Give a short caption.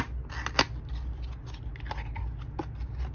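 Handling a toy's packaging: a few sharp clicks and tearing of a cardboard box flap and paper.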